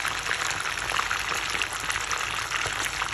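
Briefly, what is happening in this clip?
Whole fish shallow-frying in hot oil in a frying pan: a steady sizzle scattered with fine crackling pops from the bubbling oil.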